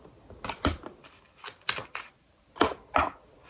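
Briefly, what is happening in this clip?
A deck of tarot cards being handled and shuffled by hand: a few separate sharp card snaps and taps.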